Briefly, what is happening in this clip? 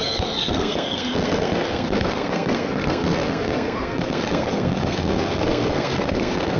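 Aerial fireworks going off in a dense, continuous crackle of bangs and pops.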